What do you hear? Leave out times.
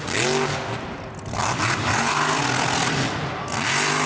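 Modified off-road race trucks' engines revving hard, the pitch climbing and dropping over and over with sudden surges of full throttle and short lulls as the throttle is let off.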